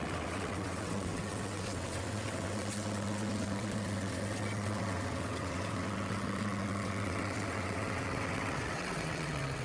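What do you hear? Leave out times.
International Harvester 5288 tractor's six-cylinder turbo diesel engine running steadily under load while pulling a six-bottom moldboard plow.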